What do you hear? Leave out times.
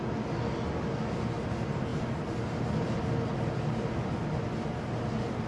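Steady machine drone with a few constant hum tones, running unchanged at an even level.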